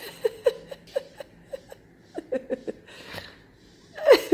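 A woman laughing in a run of short giggles, a few each second, with the loudest burst of laughter near the end.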